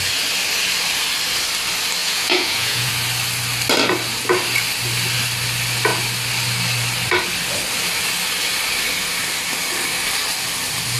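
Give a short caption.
Lumpia filling sizzling as it stir-fries in a metal wok.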